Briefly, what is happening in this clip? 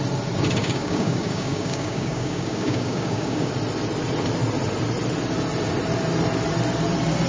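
Steady engine and road noise of a moving vehicle, heard from inside its cabin while it drives along.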